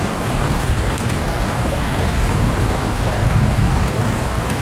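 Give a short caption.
Steady rain: an even hiss with scattered faint drop ticks and a couple of soft low bumps.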